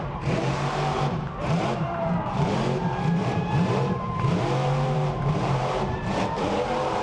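Monster truck engine revved hard again and again, its pitch rising and falling in quick swings, about two a second.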